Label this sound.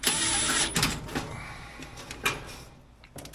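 cordless drill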